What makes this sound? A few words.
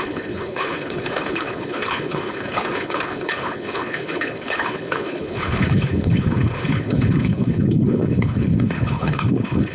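rooster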